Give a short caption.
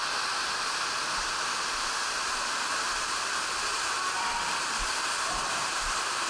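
Indoor water park hall ambience: a steady rush of running water, with faint distant voices now and then.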